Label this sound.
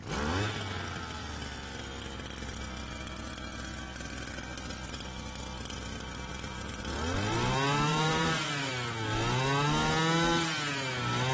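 brush cutter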